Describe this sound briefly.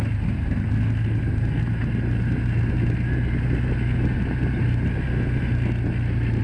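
Side-by-side UTV engine running at a steady pitch while the machine drives along a dirt trail, heard from inside the open cab.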